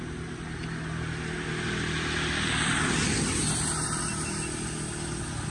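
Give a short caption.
Road traffic on wet asphalt.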